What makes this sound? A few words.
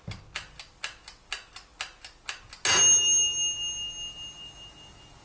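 oven timer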